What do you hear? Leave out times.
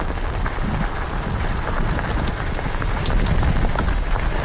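Mountain bike tyres rolling over a loose stony track: a steady crackle of many small clicks, with wind rumbling on the microphone.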